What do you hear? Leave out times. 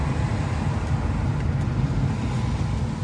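Steady low rumble of a car's engine and tyres heard from inside the cabin while driving on an expressway.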